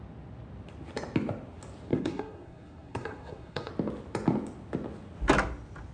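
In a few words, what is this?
thuds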